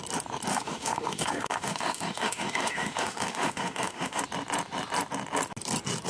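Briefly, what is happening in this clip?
Atap rice being ground by hand to a paste on a stone slab with a grinding stone (shil-nora).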